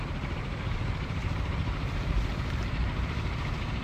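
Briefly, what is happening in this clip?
Tracked excavator's diesel engine running steadily with a low rumble while the machine works.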